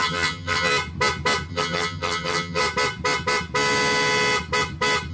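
Aftermarket PIAA horn fitted to a Kawasaki Ninja 650, sounded in a quick run of short toots, about four a second, then held for one long blast of about a second, then two more short toots.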